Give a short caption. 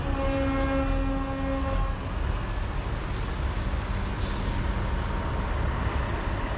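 Heavy show trucks' diesel engines rumbling as they drive slowly past.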